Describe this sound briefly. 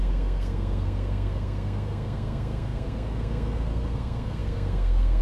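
MAN Lion's City 12C hybrid bus with a Voith automatic gearbox.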